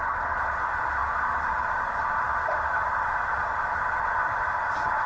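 Shortwave receiver static from a small HF QRP SDR transceiver's built-in speaker tuned across the 20 m band: a steady hiss with no station coming through, and a brief click about two and a half seconds in.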